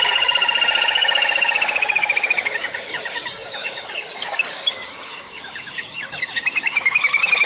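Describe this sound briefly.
Little grebe giving its whinnying trill.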